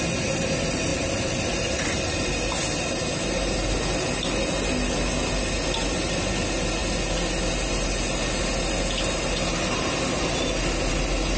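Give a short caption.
Gas burner running steadily under a steel wok of broth heating toward the boil.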